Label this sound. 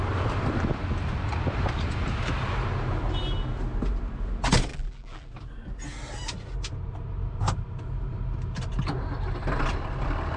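tractor engine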